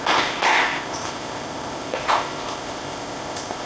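A few sharp metallic clinks and knocks of a hand tool against the rider's bolts and body panel, the loudest about half a second in with a brief ring.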